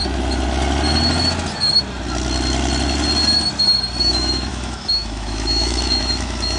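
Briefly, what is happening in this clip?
Diesel engine of a Caterpillar D6R crawler bulldozer running steadily under work.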